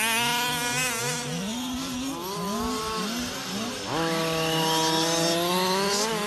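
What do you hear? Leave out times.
Several 1/5-scale petrol RC cars' small two-stroke engines revving hard and dropping back as they race, their pitches climbing and falling and overlapping one another.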